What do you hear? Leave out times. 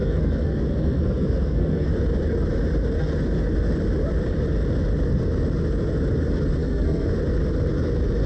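Jump plane in flight with its side door open: steady drone of the aircraft's propeller engine mixed with the rush of air past the open door, loud and unchanging.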